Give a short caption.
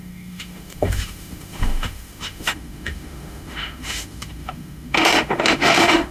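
Scattered light clicks and knocks.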